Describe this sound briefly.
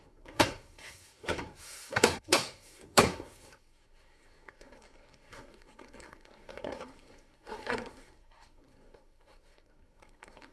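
A run of separate knocks, thunks and rubbing of hard parts being handled and fitted.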